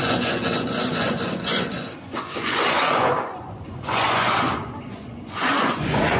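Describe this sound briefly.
Rapid, repeated scraping and rasping of a tool worked over metal.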